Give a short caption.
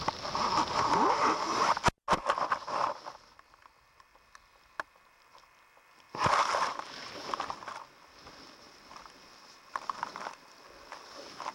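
Wind rushing over the microphone of a hang glider's camera on final approach.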